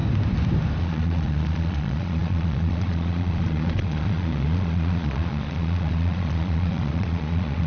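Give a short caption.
Freight train of wagons loaded with railway sleepers rolling past, a steady low rumble of wheels on the rails with a few faint clicks, and wind on the microphone.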